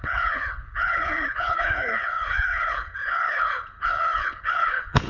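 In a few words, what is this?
crow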